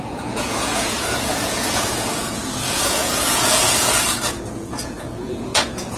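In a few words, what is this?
marker pen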